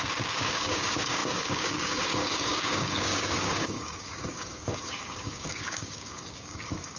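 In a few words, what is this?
pouring water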